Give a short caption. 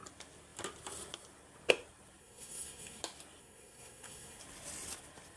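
Kitchen things being handled: a few sharp knocks and clinks.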